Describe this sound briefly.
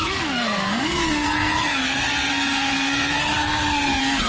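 FPV racing quadcopter's brushless motors and propellers whining steadily, the pitch dipping and swinging back up sharply several times as the throttle is chopped and punched.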